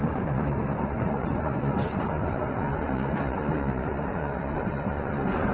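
Freight train wagons rolling past close by at low speed: a steady, loud rumble of steel wheels on the rails.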